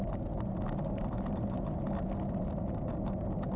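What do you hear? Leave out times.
Steady loud rumble of a bicycle ride heard from a bike-mounted camera: wind on the microphone and tyres rolling over hardpack gravel, with faint scattered ticks.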